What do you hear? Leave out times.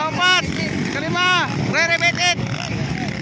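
Motocross dirt bike engines revving in repeated surges that rise and fall in pitch as the riders work the throttle on the track, over a steady low rumble of engines.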